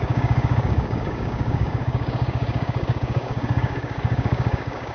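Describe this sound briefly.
Motorcycle engine running at a steady cruising speed, its exhaust beating in an even, rapid pulse.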